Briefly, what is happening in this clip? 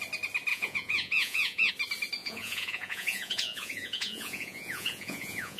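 A pelanduk semak (a Malacocincla babbler) singing in long bouts of rapid notes and falling slurs, each bout opening with a fast trill.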